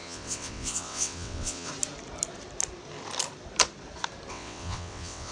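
Keys of an E-YOOSO Z-88 RGB mechanical keyboard being pressed one after another: an irregular run of sharp key clicks, about three a second, the loudest a little before three and a half seconds in. A duller knock comes about four and a half seconds in.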